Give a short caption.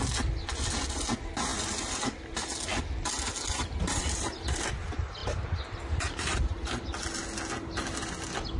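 Electric arc welding on a steel roof frame.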